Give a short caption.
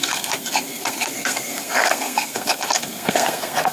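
Scattered light clicks and taps of fingers on a laptop's plastic underside and a RAM module as a stick of memory is worked out of its slot.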